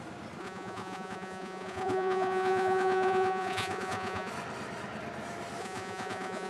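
Diesel locomotive hauling a passenger train, running steadily, with one horn blast of several tones about one and a half seconds in that lasts about a second and a half.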